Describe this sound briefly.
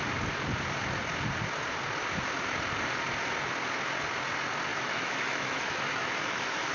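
Steady rain falling on a wet street and parked cars: an even hiss.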